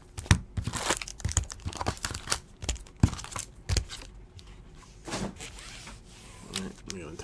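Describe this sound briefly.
Foil-wrapped trading card packs and their cardboard hobby box being handled: crinkling and rustling with many short sharp crackles, and some tearing.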